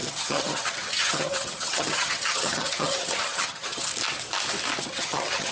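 Latex 260 twisting balloon being twisted off into a string of small bubbles: rubbery rubbing and crinkling with short squeaks as the bubbles are twisted.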